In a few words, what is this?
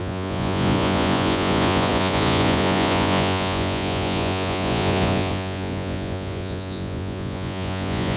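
ocean waves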